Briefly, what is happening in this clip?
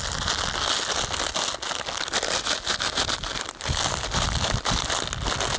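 A plastic snack packet crinkling and crackling as it is handled and squeezed out, with a few dull thumps among the crinkles.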